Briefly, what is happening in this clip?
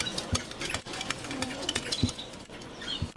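Pug puppy's claws clicking and scratching against a glass pane, with light taps and rustling, and short high squeaks scattered through.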